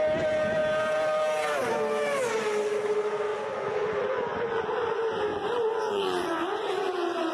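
Racing sidecar outfit's engine running flat out at high revs; about one and a half seconds in its pitch drops sharply as it passes, then it runs on at a lower pitch with small rises and falls, and the pitch starts to fall again near the end.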